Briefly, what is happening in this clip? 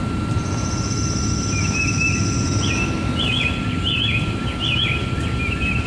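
Wild songbirds singing.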